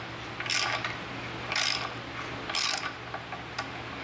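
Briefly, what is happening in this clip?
A thread tap being turned by hand into a steel plate with a ratcheting tap handle.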